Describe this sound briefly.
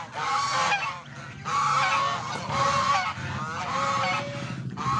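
A flock of domestic geese honking.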